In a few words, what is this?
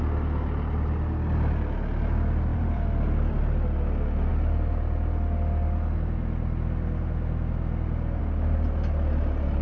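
roller engine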